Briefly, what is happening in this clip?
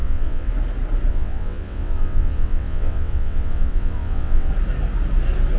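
Busy street ambience: a steady low rumble of road traffic, with passers-by talking in the background.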